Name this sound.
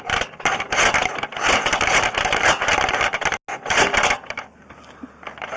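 camera push cable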